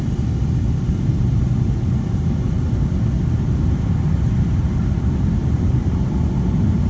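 Steady low rumble of wind buffeting the microphone.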